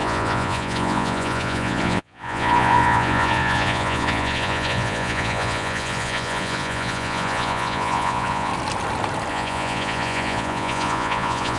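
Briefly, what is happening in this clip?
Water running in a stream into a plastic basin and splashing over cut vegetable pieces as hands rub and rinse them, spilling over the rim onto the ground.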